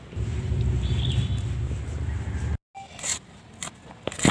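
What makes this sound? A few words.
onion cutting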